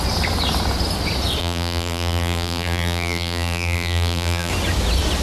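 Woodland ambience: scattered birds chirping and calling over a low, steady background rumble.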